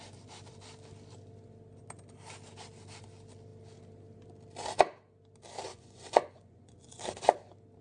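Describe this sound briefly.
Chef's knife chopping on a plastic cutting board.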